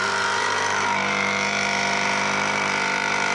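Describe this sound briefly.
Electric vibrating table of a Vee-Bee consistometer running with a loud, steady hum as it vibrates fresh concrete in the steel mold. This is the timed vibration stage, in which the slumped concrete remoulds to a flat surface; the time it takes is the VB degree.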